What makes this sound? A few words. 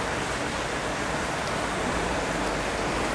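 traffic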